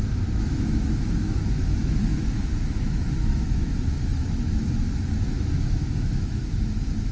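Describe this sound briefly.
Emergency-vehicle siren.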